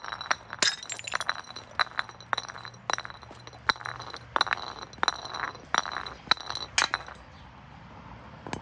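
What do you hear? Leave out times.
Glass bottles clinking and knocking together in a rapid, continuous patter, with a high ringing.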